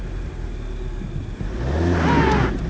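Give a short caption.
Car driving along a soft sandy track, with steady engine and tyre noise.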